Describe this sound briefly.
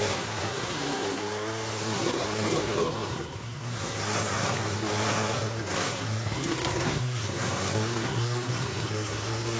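Several V8 demolition derby cars revving hard at once, their engines rising and falling in pitch over one another.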